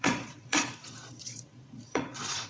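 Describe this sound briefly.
Spatula stirring grated carrots in a non-stick frying pan.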